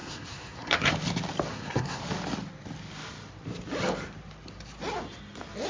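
The zipper of a fabric backpack being pulled open and then zipped shut again, in several short rasping pulls.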